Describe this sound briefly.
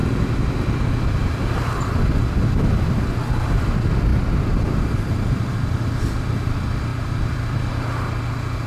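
Honda CB500X parallel-twin motorcycle engine running while riding, under a rush of wind and road noise.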